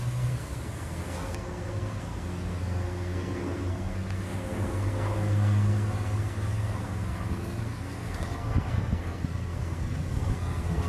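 Street traffic: a vehicle engine running with a steady low hum that swells and fades slightly, and one short sharp knock about eight and a half seconds in.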